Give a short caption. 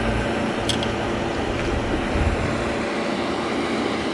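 An engine running steadily with a low hum.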